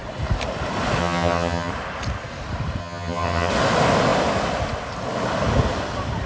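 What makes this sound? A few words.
sea waves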